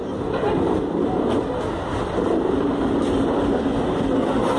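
Indian Railways WDG-3A diesel locomotive, with its ALCO-type 16-cylinder engine, running close by at a station platform.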